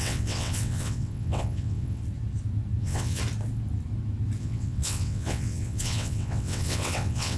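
Small plastic jewelry baggies crinkling and rustling in short, irregular handfuls as items are picked out, with light clicks of jewelry, over a steady low hum.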